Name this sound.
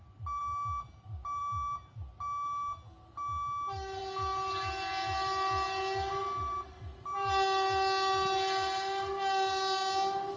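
train horn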